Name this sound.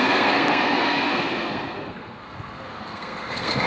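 freight train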